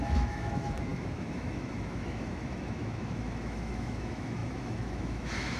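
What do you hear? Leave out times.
Seoul Metro Line 2 chopper-controlled (Mitsubishi Electric) electric train heard from inside the car as it pulls away from the station and accelerates.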